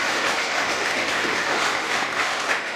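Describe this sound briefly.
Audience applauding steadily.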